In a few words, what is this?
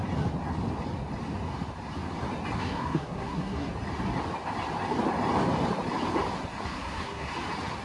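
train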